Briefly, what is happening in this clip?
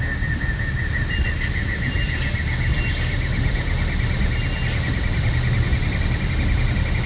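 Night-time nature ambience.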